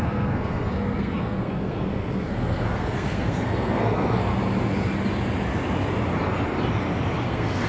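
Steady low outdoor rumble with a faint low drone, like distant vehicle noise.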